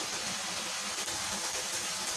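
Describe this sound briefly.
Chicken pieces and tomatoes sizzling steadily in hot oil on a tawa (flat griddle), an even hiss.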